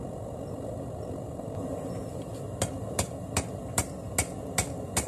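Hammer striking a hot, freshly forge-welded damascus billet on a 55 lb anvil. About seven sharp, evenly spaced blows, roughly two and a half a second, begin about two and a half seconds in. The billet is being squared and shaped after the weld, not drawn out.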